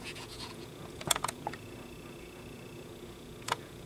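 Soft clicks and taps of a hand handling the camera: three close together about a second in and one more near the end, over a faint steady room hum.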